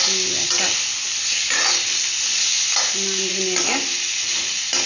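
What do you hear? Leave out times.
Pork pieces sizzling in a dry wok with no oil added, their fat rendering out, while a spatula scrapes and knocks against the pan as they are stirred.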